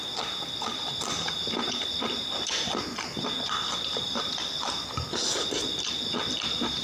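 Close-up crunchy chewing of a raw yardlong bean, with crisp crunches about two a second. A steady high-pitched tone runs underneath.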